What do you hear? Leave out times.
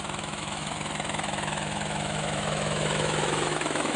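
Quadcopter drone propellers buzzing with a steady hum.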